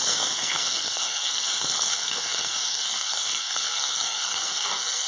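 Freshly added chopped onions sizzling steadily in hot mustard oil in a kadhai.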